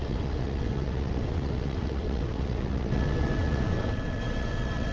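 Helicopter cabin noise: the rotor and engine running steadily, a low drone with a steady high whine over it.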